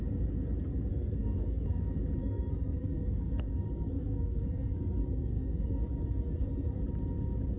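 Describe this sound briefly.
Airliner cabin during the takeoff roll and lift-off: a loud, steady rumble of the engines at takeoff power and the wheels on the runway, with a thin steady whine over it.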